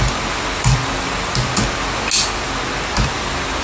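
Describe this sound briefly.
Keys being pressed to work out a sum: about ten short, sharp clicks at an irregular pace, with a faint low hum underneath.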